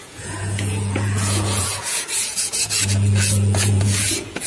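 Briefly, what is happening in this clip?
A cotton pad soaked in nail polish remover rubbed over a plastic switchboard plate, scrubbing off dirt marks.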